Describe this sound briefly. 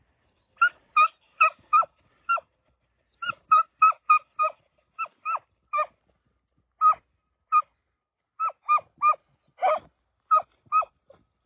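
Beagle hounds giving tongue while trailing rabbit scent.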